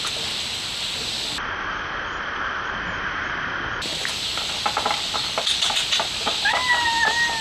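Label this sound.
cat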